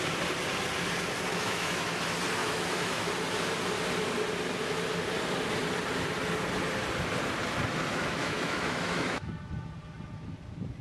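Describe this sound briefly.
Orange self-propelled railway track maintenance machine running along the track, its diesel engine drone and rushing wheel and rail noise growing louder as it approaches and passes.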